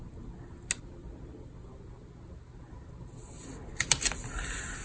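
Paper sticker being peeled from its backing sheet and handled: a single light tick about a second in, then papery rustling and crinkling with a few sharp clicks near the end.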